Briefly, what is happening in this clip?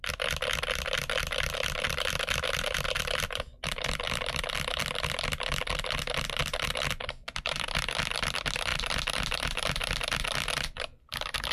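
Fast typing on an FL Esports CMK98 mechanical keyboard with Kailh Box Red linear switches and SA-profile PBT keycaps.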